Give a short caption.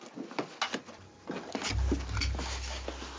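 A run of short knocks, clicks and rustles.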